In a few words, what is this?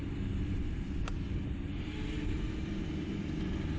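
golf club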